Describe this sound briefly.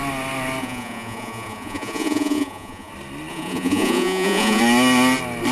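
Honda CR85 two-stroke dirt bike engine heard from on board, revving up and down with repeated quick drops in pitch as it shifts gears, over a haze of wind rush.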